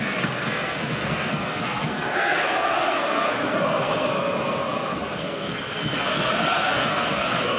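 Live sound of a football match in a stadium without spectators: a steady background hum with distant shouts from the players on the pitch.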